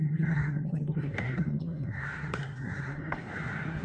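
Crows cawing over and over, with a few sharp knife chops on a wooden block in the second half and a low steady hum underneath.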